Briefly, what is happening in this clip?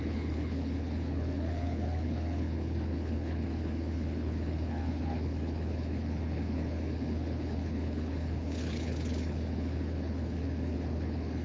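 Boom truck's engine and hydraulics running steadily at a raised speed to power the crane as it lowers a locomotive resistor grid.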